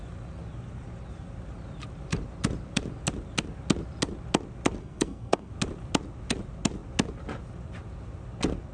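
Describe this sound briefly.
Meat cleaver chopping whole frogs and pork fat into mince on a wooden chopping board.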